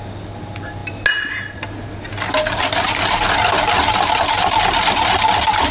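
Wire balloon whisk in a ceramic bowl of egg batter: one sharp ringing clink about a second in, then from about two and a half seconds fast, steady whisking, the wires scraping and rattling against the bowl.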